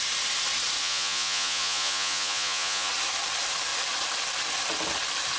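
Blended tomato and chile salsa hitting hot lard in a pot, sizzling loudly and steadily from the moment it goes in.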